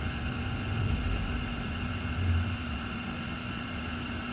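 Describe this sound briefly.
Hydraulic alloy-wheel straightening press running with a steady hum over a low rumble, while the ram is used to straighten a dented rim.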